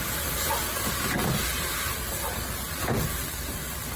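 Pea sprouts sizzling in a hot wok on high heat as they are stirred with a wooden spatula, with a couple of short knocks of the spatula against the pan.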